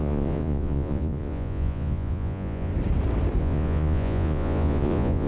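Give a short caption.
Wind buffeting the camcorder microphone over the steady wash of waves on a shingle beach.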